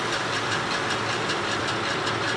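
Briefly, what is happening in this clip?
Lissmac SBML double-sided deburring and edge-rounding machine running while a sheet-metal part is processed.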